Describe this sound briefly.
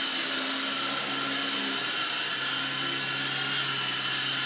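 Micro electric RC helicopter in flight.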